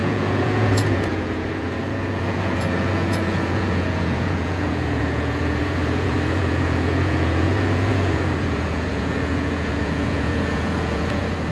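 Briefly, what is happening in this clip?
Off-road dump truck's diesel engine running steadily, heard from inside the cab as the truck drives downhill over rough dirt. The engine note shifts a little in pitch along the way, and there are a couple of sharp knocks.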